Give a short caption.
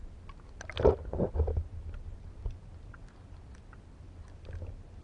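Underwater sound picked up by a submerged camera.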